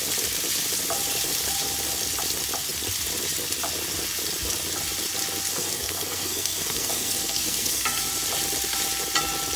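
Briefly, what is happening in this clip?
Chopped onion and garlic sizzling in hot oil in a stainless steel frying pan, stirred with a wooden spatula that scrapes and taps against the pan.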